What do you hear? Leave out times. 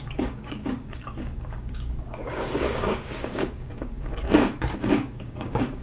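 Close-miked chewing of crunchy Oreo O's cereal with milk.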